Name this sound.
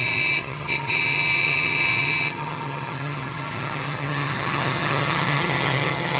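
car horn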